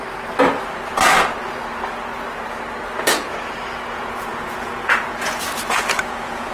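A string of short sharp clicks and knocks at uneven intervals, the loudest about a second in and a small cluster of them about five to six seconds in, over a faint steady hum.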